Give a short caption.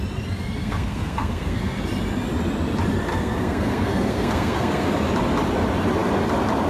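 Rotterdam metro train of type B and MG2/1 units pulling away.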